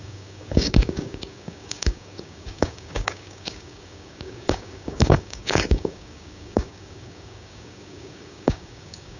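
Irregular sharp clicks and small taps close to the microphone, about a dozen in all, bunched about half a second in and again around four and a half to five and a half seconds in, with single loud clicks later on.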